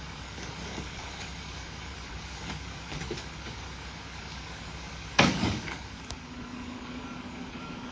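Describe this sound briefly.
McNeilus rear-loader garbage truck at work.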